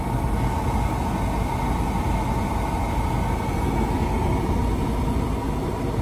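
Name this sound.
car engine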